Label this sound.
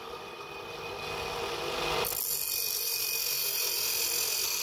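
bench grinder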